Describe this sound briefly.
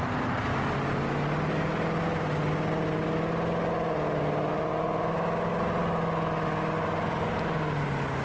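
Road traffic passing: steady tyre and engine noise.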